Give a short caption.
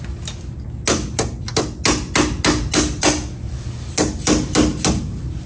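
Hammer tapping on the old axle seal laid over a new rear axle seal, driving the new seal into the axle housing of a 2007 Toyota 4Runner.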